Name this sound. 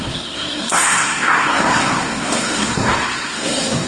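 carabiner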